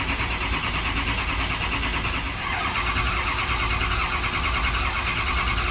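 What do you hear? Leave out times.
Starter cranking a 6.0 Powerstroke V8 turbodiesel that is kept from firing, with its FICM unplugged, to prime the oil system: building oil pressure and filling the turbo and external oil cooler lines.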